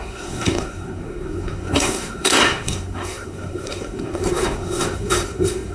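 Light clicks and taps of bottles being handled as a little gold metallic paint is poured into a bottle of water, with one louder clack about two seconds in.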